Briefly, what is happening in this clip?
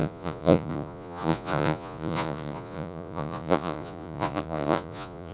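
Flathead screwdriver prying the sheet-metal bottom cover off an NEC CD-3010A CD-ROM drive: irregular clicks, knocks and scrapes as the tabs are levered and the drive is handled.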